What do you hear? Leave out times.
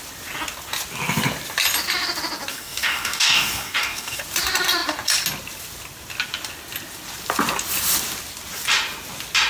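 Sheep bleating on and off, from newborn twin lambs and their ewe, with rustling and light knocks as a lamb is handled into a weighing sling.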